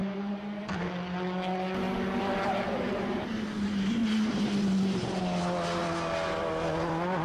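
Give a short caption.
Ford Focus BTCC touring car's engine running hard as it laps the circuit: a loud, steady high engine note that steps and dips in pitch several times.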